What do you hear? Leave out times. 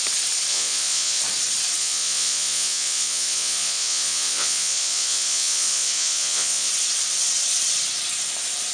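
Kitchen tap running into a stainless-steel sink.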